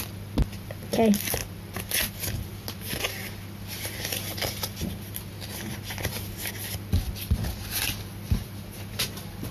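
A sticker pack being torn open by hand and the stickers inside handled: scattered short sharp rustles and snaps of wrapper and paper, the loudest about half a second in and again a little later.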